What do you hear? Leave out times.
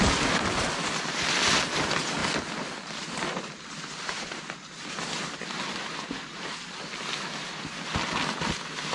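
Blue plastic (polyethylene) tarp crinkling and rustling as it is handled, shaken out and folded.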